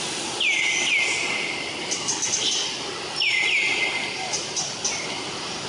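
Birds calling faintly: short whistled notes that slide downward in pitch, coming in pairs about a second in and again about three and a half seconds in, with a few faint clicks between them, over a steady outdoor hiss.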